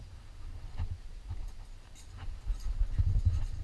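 A climber moving on rock: a few faint scrapes and clicks of hands on the holds, over low rumbling handling noise on the body-mounted camera that grows louder near the end.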